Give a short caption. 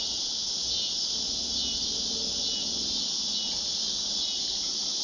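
A steady, high-pitched chorus of insects, such as crickets, droning without a break.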